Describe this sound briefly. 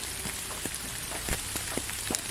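Steady rain falling, with many separate drops ticking sharply and irregularly on top of the even hiss.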